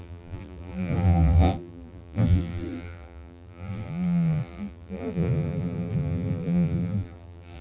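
Snoring-like noises from a person's throat and nose, in several irregular drawn-out stretches whose pitch wavers; the longest lasts about two seconds past the middle.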